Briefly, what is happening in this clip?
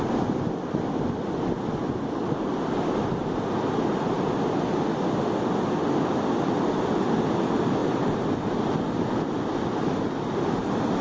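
Ocean surf breaking steadily on a beach, with wind on the microphone.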